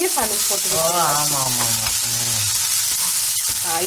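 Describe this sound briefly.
Corn and capsicum frying in a nonstick pan with a steady sizzle, stirred and scraped with a wooden spatula. Wavering pitched sounds come and go over the sizzle.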